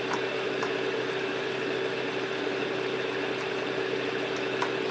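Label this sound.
mechanical hum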